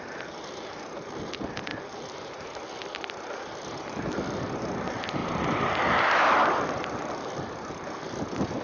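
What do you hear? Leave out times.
Mountain bike rolling along an asphalt road: steady tyre and wind noise on the phone's microphone, with many small clicks and rattles from the bike.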